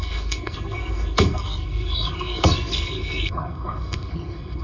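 Two sharp chops about a second apart as moringa branches are cut up in the tree, with birds chirping.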